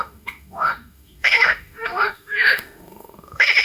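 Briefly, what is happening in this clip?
A chorus of frogs croaking.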